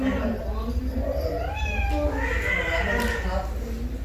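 Persian cat yowling in drawn-out meows, the calling of a female cat in heat. Shorter calls come first and run into one long wavering call in the second half.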